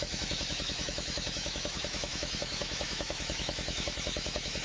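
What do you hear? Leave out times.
Table circular saw ripping a coconut-wood plank, a steady high cutting hiss over the machine's rapid, even pulsing.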